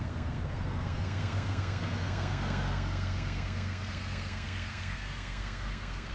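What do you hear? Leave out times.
Road traffic on a wet road: a red double-decker bus's diesel engine running close by, under a steady low drone, with tyres hissing on the wet tarmac as vehicles pass.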